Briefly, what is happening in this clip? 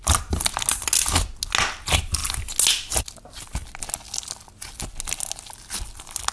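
Thick white slime with small foam beads being poked, stretched and kneaded by hand.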